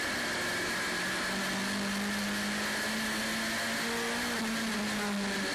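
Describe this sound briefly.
Saloon stock car's engine heard from inside the car, revving up along the straights and easing off into the bends in a repeating cycle.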